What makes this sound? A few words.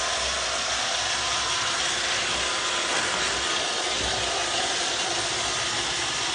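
robot vacuum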